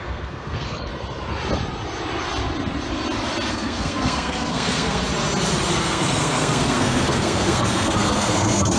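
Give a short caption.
Boeing 737 jet airliner flying low overhead with its landing gear down. The engine noise grows steadily louder as it approaches, with a slow sweeping, phasing whoosh.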